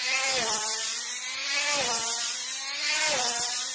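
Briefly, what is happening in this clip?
Tethered model race car's small engine whining around a circular track, dropping in pitch each time it sweeps past. The passes come faster and louder as the car builds speed to about 200 mph.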